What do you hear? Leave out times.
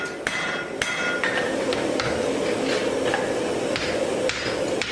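Hand hammer forging red-hot wrought iron on a steel anvil.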